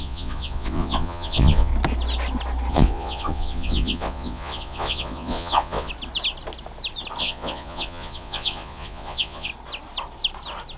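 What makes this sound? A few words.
chick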